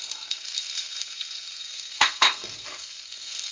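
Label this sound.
frying food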